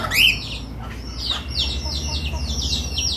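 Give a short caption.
Birds chirping.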